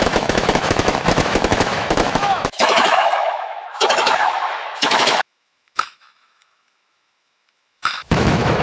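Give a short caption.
Automatic gunfire in long runs of rapid shots, broken off abruptly several times.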